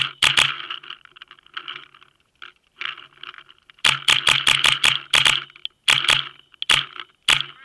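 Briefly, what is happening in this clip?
Paintball marker firing.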